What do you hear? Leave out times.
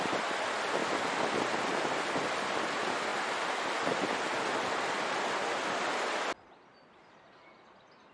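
Shallow mountain stream rushing and splashing over boulders: a loud, steady rush of water.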